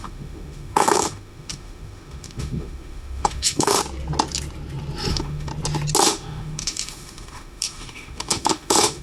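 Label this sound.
rune stones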